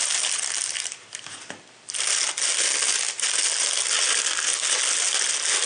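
Clear plastic bag crinkling loudly as it is handled to unwrap a rangefinder: a short spell at the start, a brief lull, then a longer steady spell from about one and a half seconds in.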